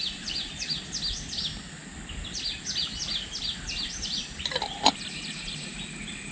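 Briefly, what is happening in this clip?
Chopped ingredients frying in hot cooking oil in a small pan on a portable gas stove, sizzling and crackling as they are stirred with a spatula.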